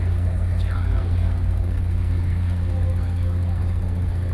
Gangdong Rd., Wanli Dist., New Taipei City - Fishing port